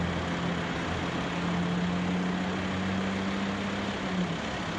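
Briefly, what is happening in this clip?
Heavy-haulage truck's diesel engine working under load.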